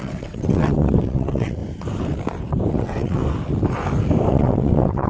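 Ice skate blades scraping and gliding over a frozen pond's ice: a rough, continuous scraping that grows louder from about half a second in and comes in a few long surges, like successive strides.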